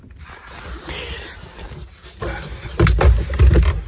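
Honda Civic plastic dashboard knocking and scraping against the car's interior as it is worked out of the cabin. Soft scuffs at first, then a run of loud knocks and thumps from about three seconds in.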